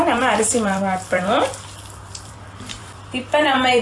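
A woman speaking in Tamil, with a pause of about two seconds in the middle that holds only faint background noise.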